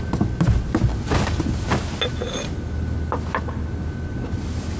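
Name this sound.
tableware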